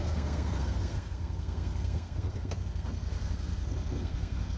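Can-Am Defender XMR side-by-side's V-twin engine running at low speed as it drives slowly on concrete, with one sharp click about halfway through.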